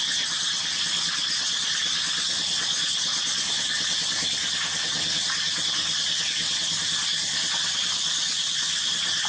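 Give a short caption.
Steady, high-pitched insect chorus, a continuous shrill buzz that never changes.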